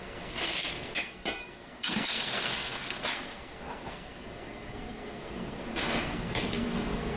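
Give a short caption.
Irregular clinking and clattering of pots, dishes and ice in a kitchen, with some water sounds, as freshly steamed lobsters are moved into ice to cool them.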